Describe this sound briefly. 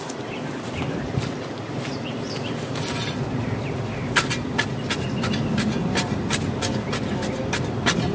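A steel spade shovel working loose dirt into a fence post hole, breaking up clumps: many short, sharp clicks and scrapes of the blade against soil, over a steady low background noise.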